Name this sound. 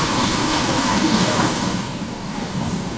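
running water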